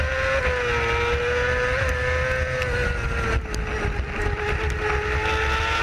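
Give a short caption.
Racing sidecar outfit's engine running hard at high revs, heard on board over low wind rumble.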